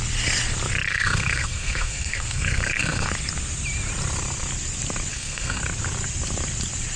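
Domestic cat purring steadily close to the microphone, with scattered small clicks and crackles over it.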